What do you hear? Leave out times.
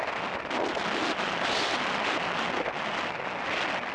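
Wind rushing over a helmet-mounted camera's microphone as a horse gallops across open grass.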